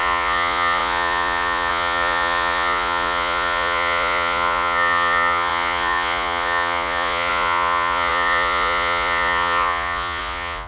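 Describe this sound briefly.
Small hand-held hair dryer blowing air across a board of wet epoxy resin.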